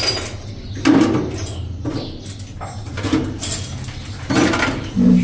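Handling clatter: a sharp knock about a second in, then a few softer knocks and rustles, with a short low squeak near the end.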